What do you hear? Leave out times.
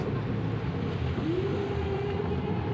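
Several racing jet skis' engines running hard.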